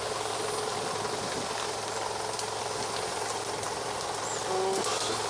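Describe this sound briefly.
Off-road SUV's engine running steadily at idle.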